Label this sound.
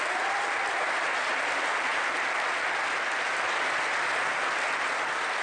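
applause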